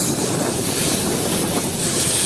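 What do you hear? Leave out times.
Cyclone-force wind gusting over the microphone: a loud, steady rush of noise, with palm fronds and trees thrashing in the gale.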